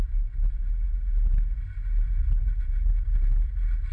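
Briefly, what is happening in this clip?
Jeep Wrangler JK driving slowly over a rough snowy dirt trail, heard from a hood-mounted camera as a steady, deep rumble of engine and wind. Scattered knocks and rattles come from the bumps of the trail.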